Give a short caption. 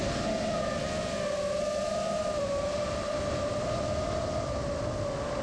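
FPV quadcopter's motors and propellers whining in flight, a steady tone that wavers slightly with throttle changes, over a constant rushing of air.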